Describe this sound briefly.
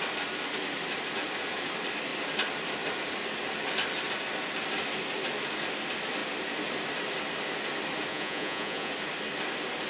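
A State Railway of Thailand British Rail Class 158-derived Sprinter diesel railcar running steadily along the track, heard from inside the train: a continuous running noise of wheels on rail and the train underway, with a few sharp clicks.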